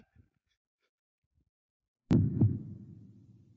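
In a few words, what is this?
voice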